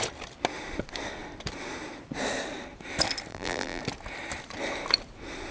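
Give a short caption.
Footsteps on loose slate scree, stones clinking and scraping underfoot with many short sharp clicks, along with the walker's breathing as he climbs.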